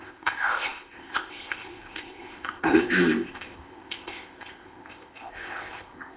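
Eating rice and mutton curry by hand: fingers squishing and mixing the food on the plate, with chewing and small mouth clicks. There is a short murmur from the eater about two and a half seconds in.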